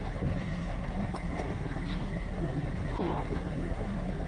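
Sailing yacht's inboard engine idling steadily, with a single thump about three seconds in.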